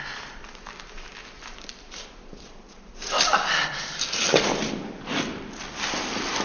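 A badly wounded man breathing raggedly, with heavy gasps about a second apart in the second half.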